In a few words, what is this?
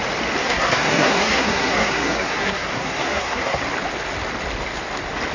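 ocean waves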